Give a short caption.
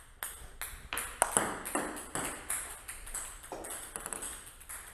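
Plastic table tennis ball being served again and again in topspin pendulum serves: sharp clicks as the rubber-faced paddle brushes the ball and as it bounces on the tabletop, coming in irregular clusters.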